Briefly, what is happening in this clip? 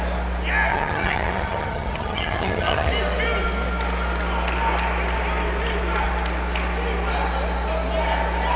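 Indoor basketball gym ambience: the crowd talks in the stands over a steady low electrical hum.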